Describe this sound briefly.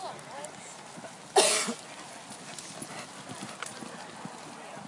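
Pony's hoofbeats cantering on a sand arena surface, a light, irregular patter.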